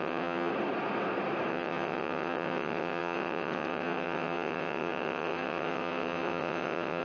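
Hokuriku Shinkansen Hakutaka train pulling into the platform, a steady rumble of wheels and running gear as the cars roll past. A faint high, steady whine comes in about halfway through.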